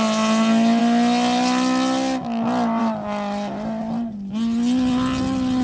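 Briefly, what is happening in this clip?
Rally car engine at full effort on a gravel stage, its pitch climbing, dropping and climbing again as it accelerates, brakes and shifts through bends, with the rush of tyres throwing loose gravel. It comes in quietly.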